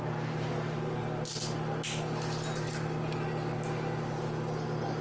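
A steady low hum, with two short scraping sounds about a second in and a few small clicks after them as a small bottle is opened and handled.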